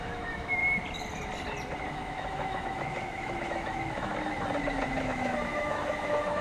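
Hamburg S-Bahn class 474 electric multiple unit pulling into the platform and braking. Its traction motors whine in slowly falling tones as it slows, and there is a brief high squeal about a second in.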